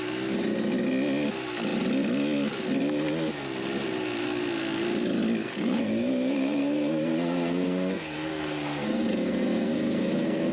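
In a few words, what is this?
dirt bike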